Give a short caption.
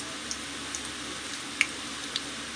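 Breaded potato croquettes deep-frying in hot oil, now golden brown: a steady sizzling hiss, with a few sharp clicks scattered through it.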